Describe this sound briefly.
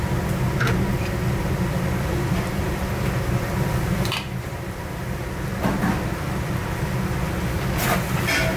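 Wooden spatula scraping and knocking against a large stainless-steel wok as a batch of seasoned pork is stir-fried.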